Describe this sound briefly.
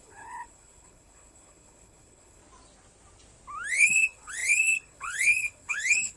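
Guinea pig squealing while held for an injection under the skin.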